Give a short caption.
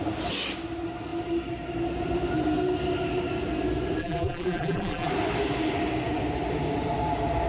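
Deutsche Bahn ICE high-speed train running past close by.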